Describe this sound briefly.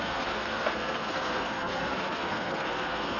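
Steady heavy rain on a kei van's roof and windshield, heard from inside the cabin while driving, mixed with the hiss of tyres on the flooded road.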